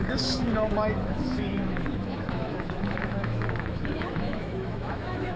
Soundwalk, Rastro, Madrid, 20100425
A brief soundwalk through Plaza Cabestreros, the epicentre of Madrids Rastro market, on a Sunday.
España, European Union